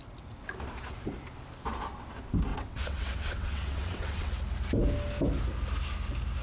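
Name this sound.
pouring water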